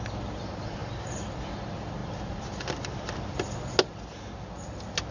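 Light clicks and knocks of parts being handled in a car's engine bay, coming in a loose run in the second half, with one sharper click a little over three and a half seconds in, over a steady low outdoor background.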